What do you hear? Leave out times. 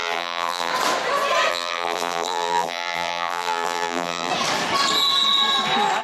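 A basketball bouncing on a wooden gym court among many children's voices, echoing in the large hall.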